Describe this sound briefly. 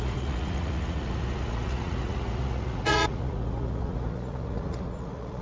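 Motor vehicle driving on a road: a steady engine hum whose pitch slowly rises and falls with speed, over continuous road noise.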